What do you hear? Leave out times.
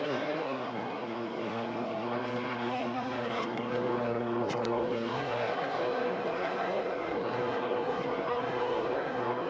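Two-stroke handheld leaf blower running at high throttle, its engine pitch dipping and recovering several times as the throttle is eased and reopened.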